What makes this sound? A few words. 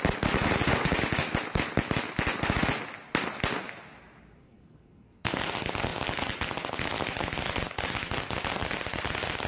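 firecrackers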